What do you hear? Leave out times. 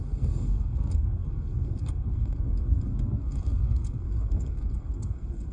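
Car's engine and tyre noise heard from inside the cabin while driving slowly, a steady low rumble.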